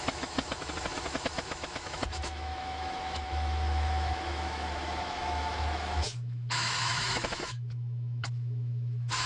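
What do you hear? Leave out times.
Powered shop press running as its ram presses a wheel bearing into a steering knuckle. It runs in spells, with a steady hum and a thin whine through the long middle stretch.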